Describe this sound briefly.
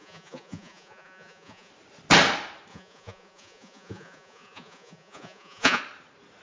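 Wooden knocks and clacks from children handling a wooden play kitchen and its toys.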